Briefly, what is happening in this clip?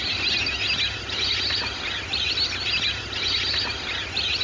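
A large flock of lesser whistling ducks calling: a dense, continuous chorus of high, shrill twittering whistles.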